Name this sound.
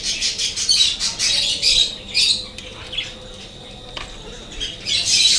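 budgie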